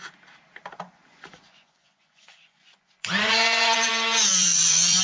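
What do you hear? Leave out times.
Electric drill-bit sharpener.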